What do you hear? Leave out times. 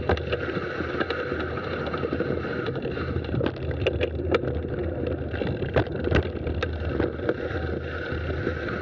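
Mountain bike descending a rocky dirt singletrack at speed: tyres rolling over dirt and rock and the bike rattling over bumps, with a constant rush of wind on the camera microphone.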